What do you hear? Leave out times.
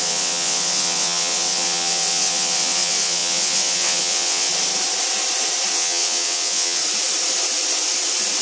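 CNC vertical machining center running: a loud, steady hiss with a faint hum of several steady tones beneath it.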